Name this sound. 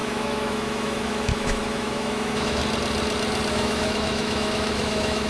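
electric motor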